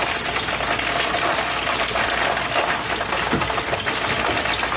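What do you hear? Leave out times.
Unbreaded chicken wings deep-frying in a pot of hot oil: a steady crackling sizzle.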